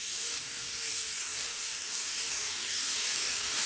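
Kato N-scale 500 series Shinkansen model train running at speed along the track, a steady hiss of wheels and motor with a faint steady hum under it.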